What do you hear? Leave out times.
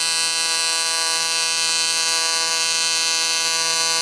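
AC TIG welding arc on aluminium.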